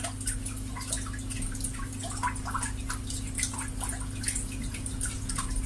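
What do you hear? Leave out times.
Steady low hum and high hiss with faint, irregular small clicks and ticks scattered throughout.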